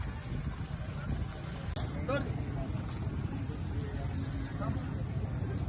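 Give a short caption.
Wind buffeting the microphone as a steady low rumble, with scattered indistinct voices of people close by.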